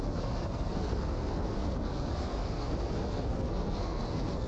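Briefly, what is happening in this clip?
Strong wind blowing across the microphone, a steady low noise that does not let up.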